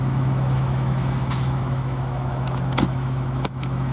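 A steady low mechanical hum, with three sharp clicks or knocks over it. The loudest comes about three seconds in.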